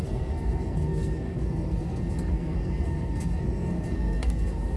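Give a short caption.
Cabin noise of an Airbus A320 taxiing slowly on idling engines: a steady low rumble with a faint, even whine above it.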